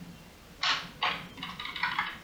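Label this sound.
keyboard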